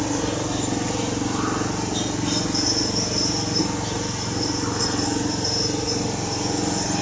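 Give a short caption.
Mother cat purring steadily while her kittens nurse, a low continuous rumble. Faint small clicks and ticks come and go over it.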